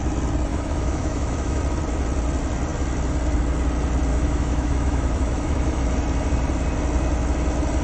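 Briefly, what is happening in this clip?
Dynapac single-drum road roller's diesel engine running steadily, heard close up.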